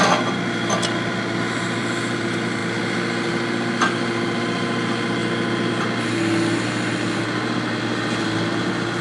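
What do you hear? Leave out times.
Bobcat skid-steer loader's engine running steadily as it digs.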